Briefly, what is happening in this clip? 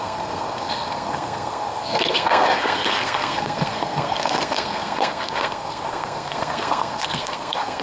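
Tree-climbing gear in use: irregular knocks, clinks and scrapes as a climbing stick, rope and boots work against the tree trunk.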